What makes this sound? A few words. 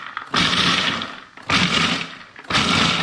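food processor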